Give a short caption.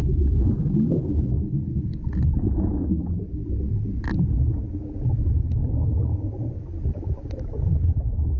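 Underwater sound around divers cutting a fishing net: a steady low rumble of water and exhaled bubbles, broken by scattered sharp clicks and knocks.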